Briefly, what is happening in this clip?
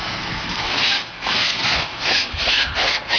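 Radio-controlled rock crawler's small electric motor and gearbox whirring in short bursts as it is blipped up a rock face.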